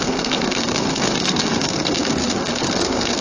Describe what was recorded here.
A long and sad rain befall on the gloomy land.